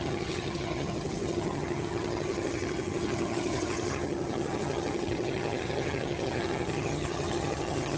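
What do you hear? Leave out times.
TCDD DE 24000 diesel-electric locomotive hauling the train, heard from a carriage window further back: a steady engine drone with a constant hum, over the rumble of the carriages running on the track.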